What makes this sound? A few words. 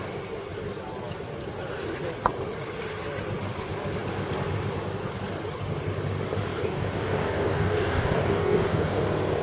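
boat engine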